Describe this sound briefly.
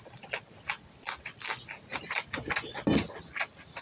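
Someone eating rice with their fingers from a steel plate: wet, irregular clicks and smacks from mixing the rice by hand and from chewing with open lips.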